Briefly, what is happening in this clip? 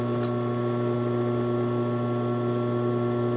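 Steady low electrical hum, unchanging throughout.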